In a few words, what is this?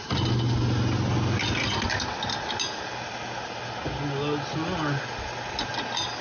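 annealing machine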